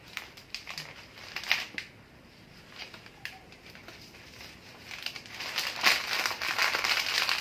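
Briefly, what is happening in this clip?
Wrapping paper rustling and crinkling as it is handled and gathered around a bouquet.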